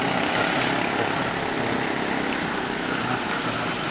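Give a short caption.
Steady street noise heard from a moving bicycle: an even rush of air and road noise, with motor vehicles running nearby.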